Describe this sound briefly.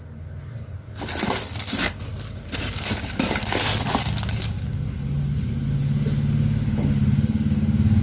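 Clear plastic packaging crinkling in two bouts as it is handled.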